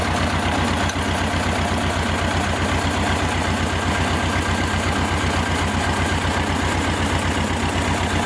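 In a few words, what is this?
tractor engine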